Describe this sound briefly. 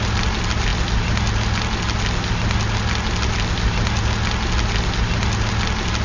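Steady rain, an even hiss of many falling drops.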